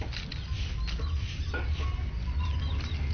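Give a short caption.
Birds chirping in many short, quick calls over a low steady hum, with small sharp clicks and rustles from a lovebird nibbling at long leaves.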